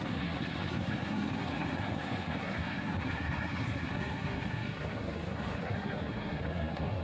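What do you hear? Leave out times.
A motor vehicle engine idling steadily.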